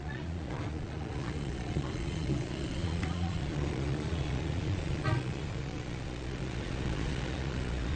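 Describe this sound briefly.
Dense street traffic of motor scooters, motorbikes and cars passing below, a steady engine rumble with horns tooting.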